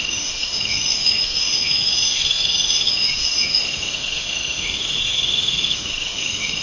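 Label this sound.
cricket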